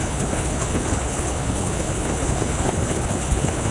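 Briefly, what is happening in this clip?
Boeing Stearman biplane in flight, heard from the open cockpit: its radial engine and propeller run steadily under a constant rush of wind.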